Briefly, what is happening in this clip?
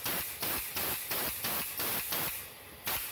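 Pneumatic brad nailer/stapler driving half-inch staples through hardboard into a wooden frame.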